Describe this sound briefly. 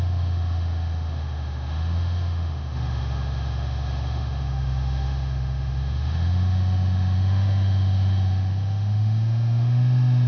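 An off-road jeep's engine is revving under load as it climbs a steep rocky dirt slope, its pitch rising and falling again and again.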